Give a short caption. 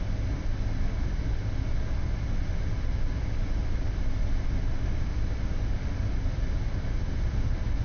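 Steady low rumble with a faint hiss, unchanging throughout: background room noise picked up by the microphone.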